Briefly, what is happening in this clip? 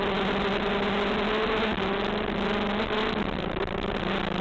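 TM K9 125 cc water-cooled two-stroke shifter-kart engine heard close up at racing speed, its pitch rising and falling again and again as the kart accelerates and slows through corners.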